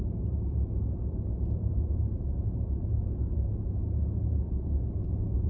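Truck driving down the road, heard from inside the cab: a steady low rumble of engine and road noise.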